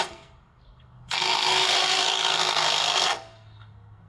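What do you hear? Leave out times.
A power tool running in short bursts as it tightens bolts on a steel cultivator.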